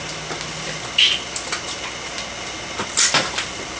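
Vinyl LP sleeves being flipped through in a record shelf: scattered soft rustles and taps of cardboard jackets, with a sharper knock just after three seconds in.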